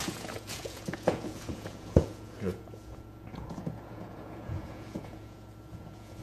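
A cardboard laptop box being handled and opened on a wooden floor: scattered light taps and knocks, the sharpest about two seconds in.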